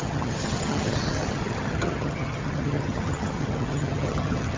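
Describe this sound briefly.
City street background noise: a steady low rumble of traffic, with wind buffeting the microphone.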